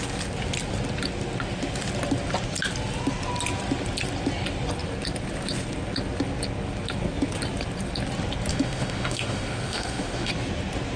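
A person chewing a mouthful of Big Mac, with soft, irregular mouth clicks throughout.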